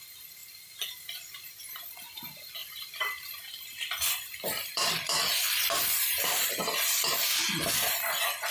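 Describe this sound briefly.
Stir-frying in a wok: a metal spoon scraping and clanking against the pan as the food is tossed, over a light sizzle.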